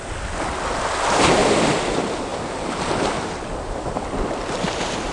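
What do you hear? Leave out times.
Sea waves breaking and washing against a sea wall at high tide.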